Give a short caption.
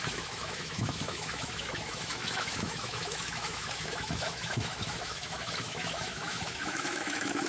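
Water running steadily.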